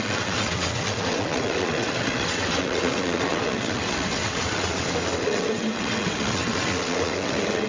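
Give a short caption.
Double-stack intermodal container cars of a freight train rolling past close by: steel wheels on the rails making a steady, loud rolling noise.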